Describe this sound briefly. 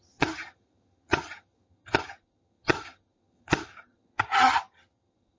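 Kitchen knife chopping vegetables on a cutting board.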